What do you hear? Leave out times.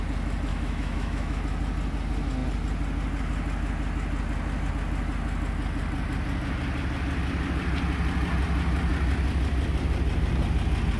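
Rover V8 engine idling steadily.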